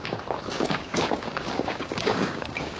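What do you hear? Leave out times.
Irregular footsteps with scattered light knocks and clatter.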